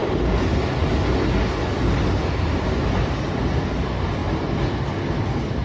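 Sanyo Electric Railway electric train passing through an underground station at speed without stopping: a loud, steady rumble of wheels and running gear on the rails.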